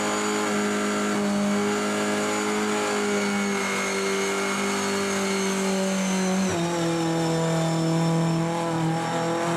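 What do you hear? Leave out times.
Lada saloon doing a burnout and donuts: the engine is held at high revs while the rear tyres spin and squeal.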